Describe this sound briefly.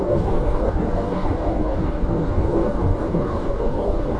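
Running sound heard inside a KiHa 40 1700-series diesel railcar underway: a steady diesel engine drone over wheel and rail noise, with a few brief clicks.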